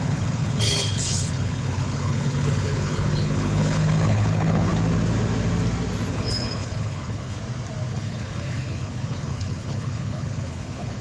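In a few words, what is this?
traffic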